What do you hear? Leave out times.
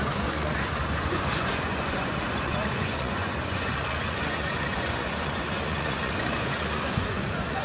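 City street traffic: double-decker buses and cars running past in a steady wash of engine and tyre noise.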